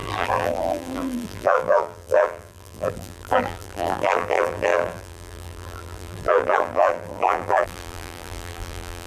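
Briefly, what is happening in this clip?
Husky vocalizing in quick runs of short barks and yips.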